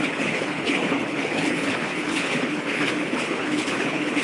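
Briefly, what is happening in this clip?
High-volume office printer/copier running a print job, a steady mechanical whirr with rapid clicking as sheets feed through.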